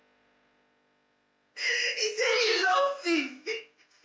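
A woman's voice whimpering without words, starting about halfway in and lasting about two seconds, its pitch dipping near the end.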